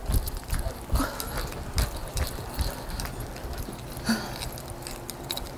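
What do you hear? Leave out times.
Footsteps and the rubbing and knocking of a handheld phone being carried while walking.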